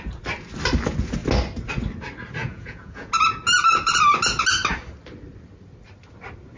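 Schipperke puppy scrambling on a fabric couch with thumps and rustling, then biting a plush squeaky toy: a rapid run of high squeaks lasting about a second and a half, the loudest sound. Faint panting follows.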